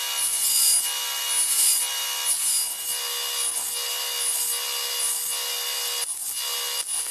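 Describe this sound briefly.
Table saw running steadily while finger-joint slots are cut in cedar boards on a box-joint jig.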